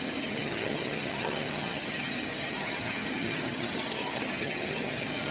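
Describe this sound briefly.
Oxy-fuel gas torch flame burning with a steady hiss as it heats a steel beam to straighten weld distortion, over a faint steady hum.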